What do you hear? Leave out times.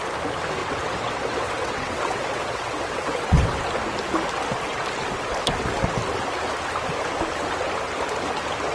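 Shallow rocky mountain stream running over and between stones: a steady rush of water, with a couple of soft low knocks.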